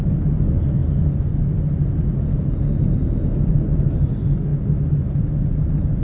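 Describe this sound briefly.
Steady low rumble of a moving vehicle driving through city traffic.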